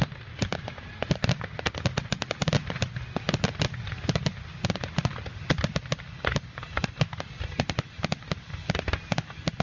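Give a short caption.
Aerial fireworks display in a dense barrage.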